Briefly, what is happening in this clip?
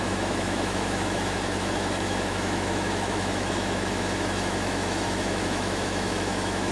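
Large band sawmill running steadily while its blade saws through a cypress log: a constant machine drone with no pauses or changes in pitch.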